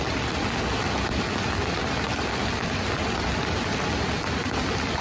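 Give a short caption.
Steady rain falling on a camp awning overhead, with scattered sharper ticks of single drops.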